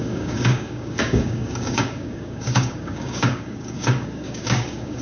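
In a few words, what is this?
knife chopping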